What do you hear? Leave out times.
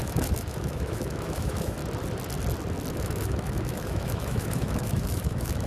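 Wind buffeting the microphone and road rumble from a faired recumbent bicycle rolling on asphalt at about 34 km/h; a steady low rushing noise.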